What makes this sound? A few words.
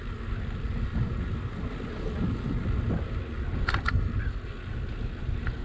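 bicycle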